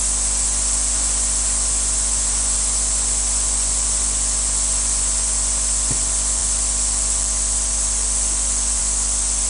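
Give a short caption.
Steady electrical mains hum and buzz with a thin, high, constant whine and hiss, from a live microphone and sound system.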